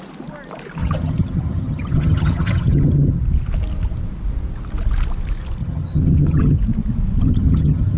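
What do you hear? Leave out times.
Kayak paddle strokes dipping and splashing in the water, a few brief splashes at a time.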